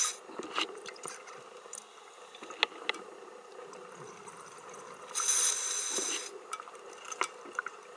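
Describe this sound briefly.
Scuba diver breathing underwater.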